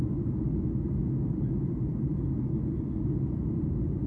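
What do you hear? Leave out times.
Steady low rumble of a jet airliner's engines and airflow heard inside the passenger cabin during the climb after takeoff, with a faint constant hum under it.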